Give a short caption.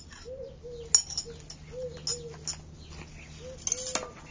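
Serving utensils clinking against a metal pot and china dishes in short clusters of sharp clicks.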